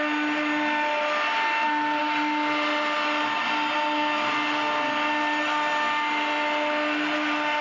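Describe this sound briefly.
CNC router spindle running at high speed with a steady whine while the bit cuts a grooved pattern into a board, with the hiss of the cutting underneath.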